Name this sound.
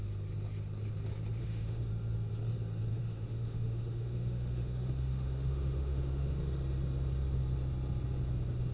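UTV engine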